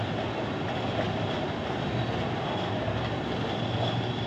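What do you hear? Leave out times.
Tin can canning line running: a steady mechanical clatter of conveyors carrying empty tin cans, with a faint high whine and a few sharp metal clinks.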